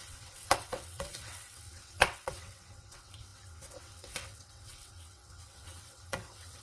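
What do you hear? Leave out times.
Chopped tomatoes and chicken pieces sizzling in a nonstick wok as they are stirred with a plastic spatula. Short knocks and scrapes of the spatula against the pan come throughout.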